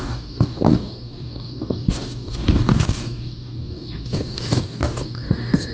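Cardboard picture cards and game pieces being handled and laid on a game board: scattered light taps and paper rustles.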